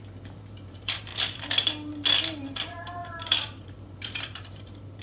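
Small toy monkey counters clicking and clattering against each other and the plastic trays of a monkey balance-scale toy as they are tipped out by hand: a string of sharp clicks, most of them in the first half.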